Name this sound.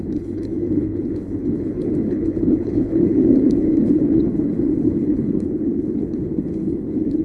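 scooter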